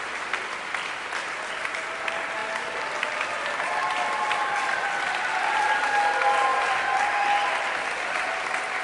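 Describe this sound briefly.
Concert-hall audience applauding steadily after a performance.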